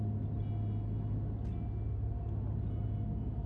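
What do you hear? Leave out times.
Fishing boat's engine running steadily under way: a constant low hum, with a couple of faint clicks on top.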